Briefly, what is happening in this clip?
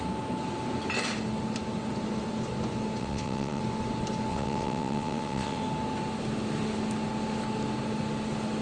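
Steady mechanical hum of kitchen equipment running, with a few sharp metal clinks of pots and utensils.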